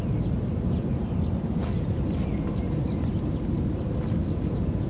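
A cast net being gathered and arranged by hand, its lead sinkers clicking lightly now and then, over a steady low rumble and faint high chirps.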